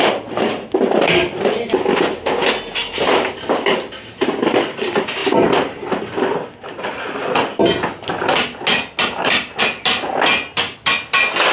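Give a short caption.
Hand tin snips cutting through a galvanized steel sheet.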